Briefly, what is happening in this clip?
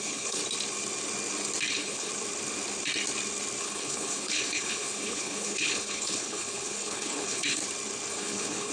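LEGO Great Ball Contraption module running: a steady whir of its motor and plastic gears, with sharp plastic clicks of balls and parts moving through the mechanism.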